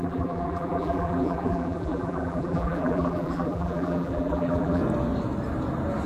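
Twin-engine jet airliner passing overhead: a steady low rumble of engine noise, with a faint whine that slowly falls in pitch.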